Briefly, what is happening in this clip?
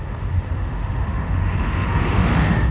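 A car drives past close by on the road.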